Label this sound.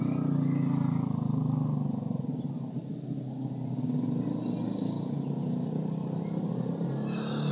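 vehicle engine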